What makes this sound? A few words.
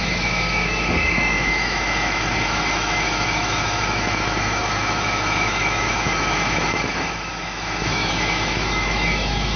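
meat grinder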